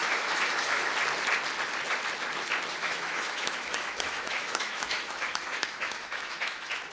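Audience applauding, a dense patter of many hands clapping that slowly thins out towards the end.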